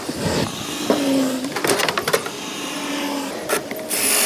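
Wooden boards knocking and clicking as they are handled and set in place. Near the end a cordless drill runs briefly, about half a second, against a pine board on the frame.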